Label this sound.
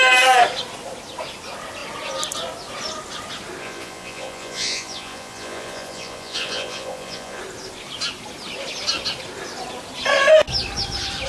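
chickens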